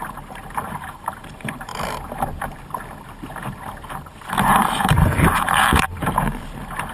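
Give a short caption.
Water slapping and splashing against a Laser dinghy's hull as it sails through a chop, close to a deck-mounted microphone.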